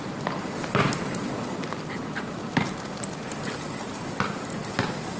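A basketball bouncing on an outdoor hard court: several sharp bounces at uneven intervals, the loudest a little over half a second in.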